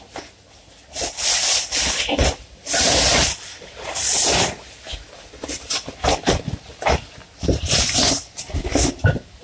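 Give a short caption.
Rustling of cycling jackets as they are handled and taken off.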